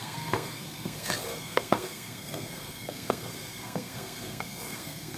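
Wooden spatula stirring a thick, hot milk mixture in a nonstick pan, with a few light taps and scrapes against the pan over a faint steady hiss.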